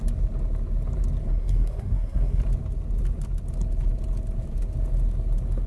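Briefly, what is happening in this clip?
Car driving on a gravel dirt track, heard from inside the cabin: a steady low rumble of engine and tyres with a steady whine over it, and scattered light ticks of gravel under the tyres.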